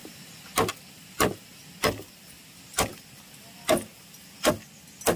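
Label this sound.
bamboo chopping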